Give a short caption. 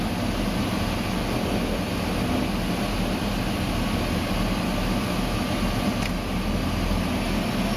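de Havilland Canada DHC-6 Twin Otter's twin PT6A turboprop engines and propellers running loud and steady, heard from inside the cabin.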